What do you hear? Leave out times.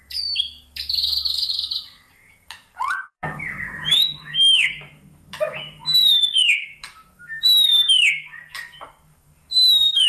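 White-rumped shama singing.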